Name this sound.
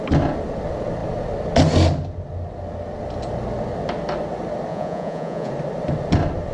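impact driver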